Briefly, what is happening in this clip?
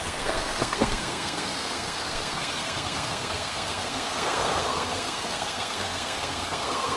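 Shallow rocky mountain stream running steadily over stones and small cascades, with a few short soft thumps now and then.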